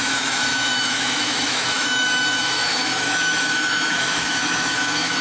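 A bObi Pet robotic vacuum cleaner running across a hardwood floor: a steady motor hum with a thin, high whine over it.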